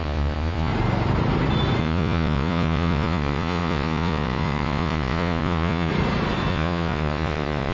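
Motor vehicles driving through floodwater on a city street: engines running under a steady hiss of water spray from the wheels.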